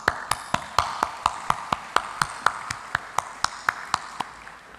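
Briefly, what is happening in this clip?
Audience applauding.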